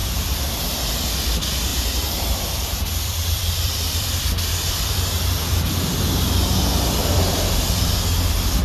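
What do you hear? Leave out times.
Gravity-feed compressed-air paint spray gun hissing steadily as it sprays paint onto a car's body panels, the hiss swelling and fading with each back-and-forth pass of the gun, over a low steady rumble.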